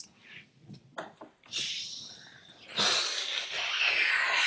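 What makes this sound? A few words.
human breath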